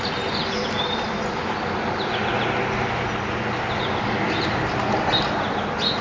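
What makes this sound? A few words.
outdoor ambience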